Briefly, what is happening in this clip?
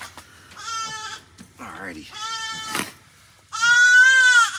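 Baby goats bleating.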